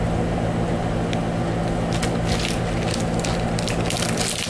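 Clear cellophane wrapper of a small washi tape roll crinkling in the hands, in scattered short crackles that come thicker in the second half, over a steady low hum.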